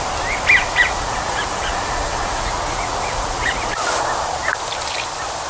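Scattered short calls of distant waterfowl and other wetland birds, brief chirps and honk-like notes, over a low rumble that drops away about three and a half seconds in.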